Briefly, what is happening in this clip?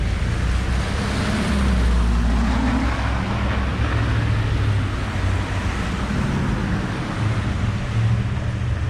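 Street traffic: several cars pass one after another, their engine and tyre noise swelling and fading.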